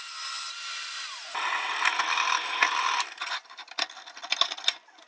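Bandsaw running and cutting through a strip of 16 gauge stainless steel. The cut grows louder and coarser about one and a half seconds in and stops after about two seconds, followed by a run of short sharp clicks and scrapes.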